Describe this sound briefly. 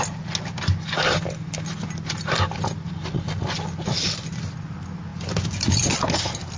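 Irregular metallic jingling and scraping as a French bulldog in a metal-studded collar noses and paws at the base of a pipe, over a low steady hum.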